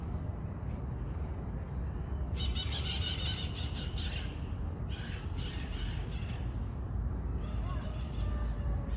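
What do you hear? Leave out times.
Outdoor street ambience.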